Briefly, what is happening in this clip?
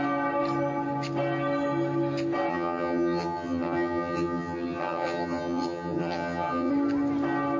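Church bells pealing from the tower: repeated strikes over long, overlapping ringing tones.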